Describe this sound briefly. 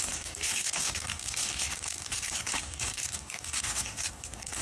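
Plastic candy wrapper crinkling as a rhesus macaque handles it: a dense, continuous run of crackles, over a steady low hum.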